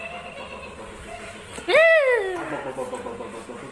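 A baby lets out one loud high-pitched squeal about two seconds in, rising and then falling in pitch over about half a second.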